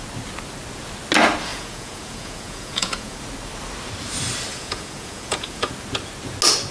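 Sharp clicks and light ticks of small metal sewing-machine parts as a filled bobbin is taken off the bobbin winder and fitted into the bobbin case, over near silence. The loudest clicks come about a second in and near the end.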